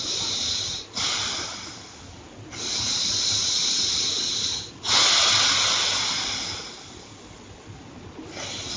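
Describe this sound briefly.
A person breathing close to the microphone.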